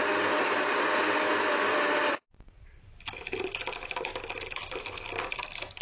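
Countertop blender running steadily as it blends prawn shells with water; it cuts off about two seconds in. Then the foamy blended prawn-shell liquid is poured into a bowl, splashing with a crackle of popping bubbles that trails off near the end.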